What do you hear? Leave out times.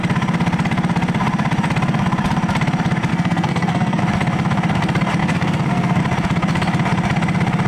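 A Sumo Rato 15 hp SE single-cylinder four-stroke gasoline engine, a racing boat engine, runs steadily and loudly at a constant speed throughout, close to the microphone.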